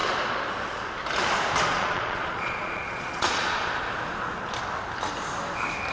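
Ice hockey practice on an indoor rink: skate blades scraping and hissing on the ice, with about five sharp knocks of pucks and sticks striking.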